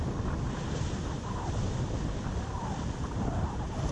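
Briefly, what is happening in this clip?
Wind buffeting the camera's microphone in a steady low rumble over the continuous wash of surf breaking on the shore.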